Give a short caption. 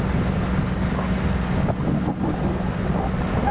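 Engine of a motorized outrigger bangka boat running steadily under way, with wind on the microphone.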